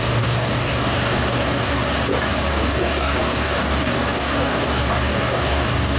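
A few faint gulps and swallows as a person chugs soda from a 2-liter plastic bottle, over a steady low hum.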